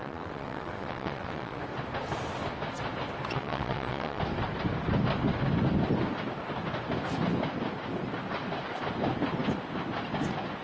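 Rumble and clatter of a passing train. It grows louder towards the middle, where the low rumble is strongest, then fades a little.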